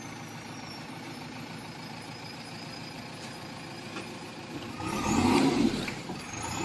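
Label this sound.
backhoe loader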